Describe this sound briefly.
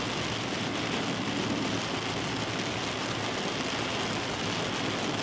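Steady storm noise of heavy rain, a continuous rushing hiss with no breaks.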